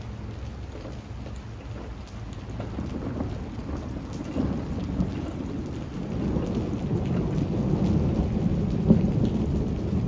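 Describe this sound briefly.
Steady rain falling on leaves.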